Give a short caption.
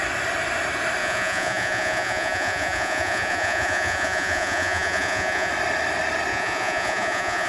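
Steady whirring hiss of a corded handheld hot-wire foam cutter running while its heated wire loop melts and smooths the edge of a foam skull.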